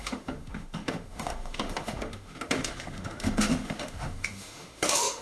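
Small clicks and knocks of needle-nose pliers and metal as a bare copper wire is bent into a hook at a switch's wall box, with a louder scrape about five seconds in.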